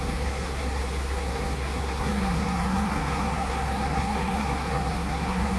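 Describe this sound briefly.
Truck-mounted concrete pump's diesel engine running steadily close by.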